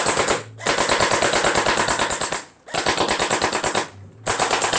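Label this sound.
gel blaster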